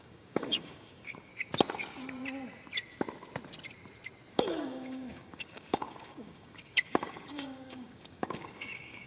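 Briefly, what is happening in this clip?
Tennis rally on a hard court: the ball cracks off the rackets and bounces, with short grunts that drop in pitch on many of the shots. Shoes squeak briefly on the court surface between strokes.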